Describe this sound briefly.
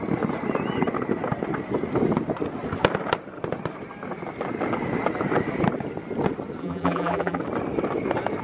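Large fireworks display: a dense, unbroken run of overlapping cracks and pops from many bursting shells.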